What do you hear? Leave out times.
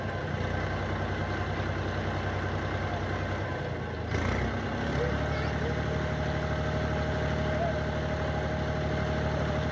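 Eicher 480 tractor's diesel engine running steadily while its hydraulic lift tips the loaded trailer bed up to dump soil. The engine note shifts a few times along the way.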